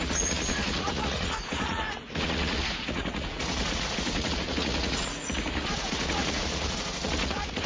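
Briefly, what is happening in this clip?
Sustained automatic gunfire: several machine guns firing long, nearly unbroken bursts.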